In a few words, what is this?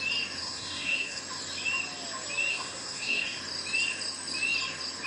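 birds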